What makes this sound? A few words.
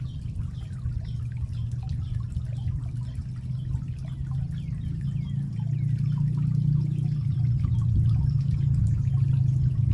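water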